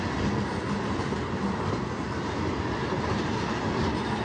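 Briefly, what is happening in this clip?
Freight cars of a manifest train rolling past close by: a continuous rumble of steel wheels on rail, with a steady run of clicks and clacks as the wheel trucks pass over rail joints, and a faint thin wheel squeal at times.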